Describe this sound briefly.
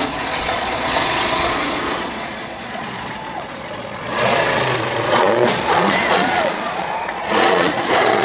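A monster truck's engine revving hard in repeated bursts.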